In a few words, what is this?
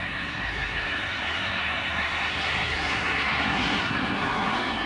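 dump truck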